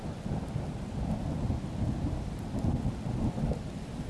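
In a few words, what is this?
thunder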